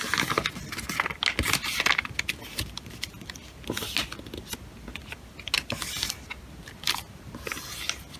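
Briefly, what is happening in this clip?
A sheet of wrapping paper being folded by hand: rustling as it is lifted, turned and flattened, with many short, sharp swishes as the creases are pressed down.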